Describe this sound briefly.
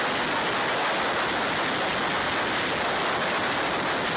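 Steady rush of wind over the microphone of a camera mounted on a Ducati Scrambler motorcycle riding at highway speed, blended with road noise; no clear engine note stands out.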